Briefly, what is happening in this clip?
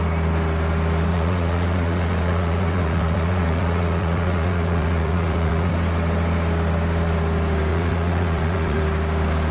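Farm tractor engine running steadily under load, pulling a tillage implement through the soil, with a constant low drone and a steady whine.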